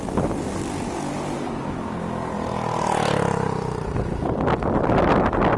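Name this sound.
vehicle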